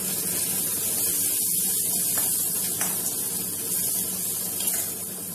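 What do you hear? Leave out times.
Chopped onions sizzling as they hit hot oil in a steel kadai.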